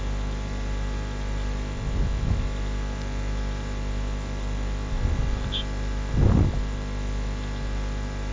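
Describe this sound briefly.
Steady electrical mains hum, with four soft low thumps.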